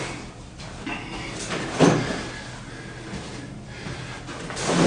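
Handling noise from a canvas swag tent being unfolded and pulled into shape: rustling fabric and a few short knocks from its frame. The loudest knock comes about two seconds in.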